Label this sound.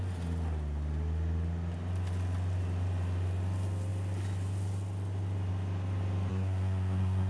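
skid steer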